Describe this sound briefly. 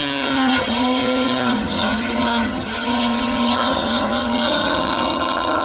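GP76 engine of a giant-scale RC Laser Z200 aerobatic plane, swinging a 24x9 Falcon propeller.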